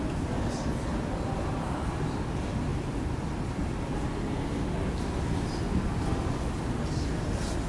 St NW, Edmonton, AB, Canada - The Hub-Bub of HUB-Mall
This is a sonic photograph taken from HUB Mall at the University of Alberta. It's nothing special. It's simply students passing by and chatting with friends, maybe inhaling some coffee before the next class. I wanted to give a sample of the everyday life here in Edmonton. The recording is done from an online D.A.W. and might be poor, but I'm saving up to get a good audio recorder. This is to be the first of several samples that I'll will upload until I see fit.
Thank you, Professor, for introducing me to this wonderful site.